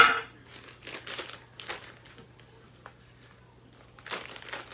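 Glass Pyrex measuring cup knocking sharply with a brief ring just after the start, followed by a few lighter taps and plastic bag rustles as shredded cheese is shaken into a zipper bag and the cup is set down.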